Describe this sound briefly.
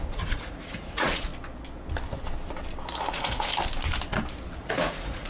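A hockey card pack being handled and opened: its cardboard box slid apart and the wrapper torn and crinkled, in a string of irregular rustles and short rips.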